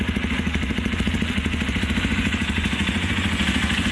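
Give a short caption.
Honda dirt bike engine idling steadily through an aftermarket BYS47 racing muffler.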